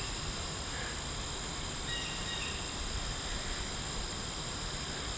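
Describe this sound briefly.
Outdoor insect chorus, several steady high-pitched trills held throughout.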